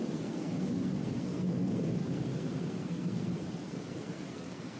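Thunder rumbling over steady rain; the rumble swells about two seconds in and fades away toward the end.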